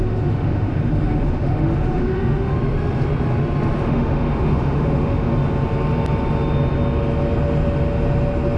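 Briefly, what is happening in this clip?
Kubota M7060 tractor's four-cylinder turbo diesel running steadily under way.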